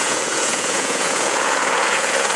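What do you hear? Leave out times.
POLAIR 1 police helicopter running at take-off power as it hovers and lifts off, its turbine and main rotor making a loud, steady din.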